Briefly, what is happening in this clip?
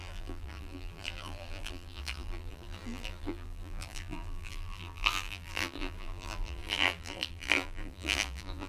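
Close-up crunching and chewing as crisp lettuce leaves are bitten and chewed, a rapid, irregular run of sharp crunches with wet mouth sounds, a few louder bites standing out.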